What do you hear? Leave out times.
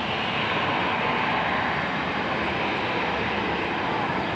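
Boeing 787-8's jet engines running as the airliner taxis and turns onto the runway, with a steady rushing noise and a thin high whine.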